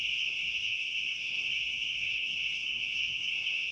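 Steady high-pitched insect chorus, an unbroken trill of crickets or similar night insects.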